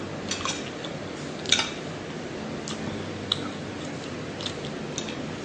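Close-up eating sounds: chewing, broken by about half a dozen short sharp clicks of a metal fork against a plate, the loudest about one and a half seconds in.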